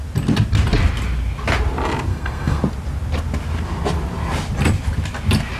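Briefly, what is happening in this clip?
A door unlatched and swung open.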